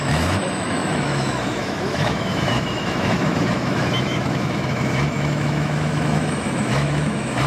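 Valmet 8200 tractor's diesel engine running loud, its pitch shifting up and down in steps, with a thin high whistle slowly falling in pitch above it.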